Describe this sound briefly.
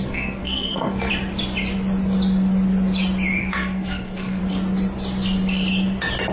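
Small birds chirping continuously over a steady low hum, with a few sharp clinks of a metal spoon against a stainless steel pot.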